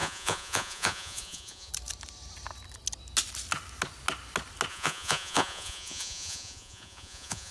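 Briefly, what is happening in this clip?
Wooden baton striking the spine of a fixed-blade knife to drive it down through a short upright piece of wood (batoning).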